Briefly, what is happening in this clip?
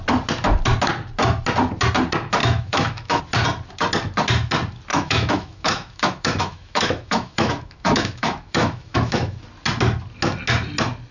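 Several hand adzes chopping into mulberry wood, hollowing out the carved one-piece bowls of bağlama sazes.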